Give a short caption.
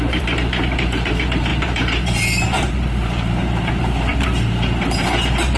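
Hitachi ZX60 mini excavator's diesel engine running steadily while the machine works its boom and swings, with irregular clicking and rattling over the engine note.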